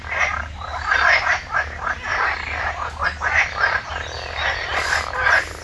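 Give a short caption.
A chorus of many frogs calling at once, a dense stream of short, rapid calls overlapping without a pause.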